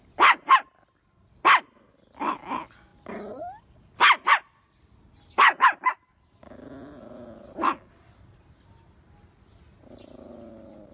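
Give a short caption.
A dog barking in short, sharp, loud barks, sometimes two or three in quick succession. Three longer, lower drawn-out sounds fall between them.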